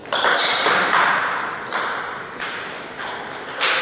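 Table tennis rally: a celluloid-type ball hitting the table and the players' rubber-faced bats, about seven sharp ticks spaced roughly half a second to a second apart, some with a short high ping, echoing in a large hall.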